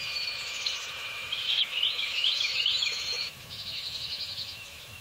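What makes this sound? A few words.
songbird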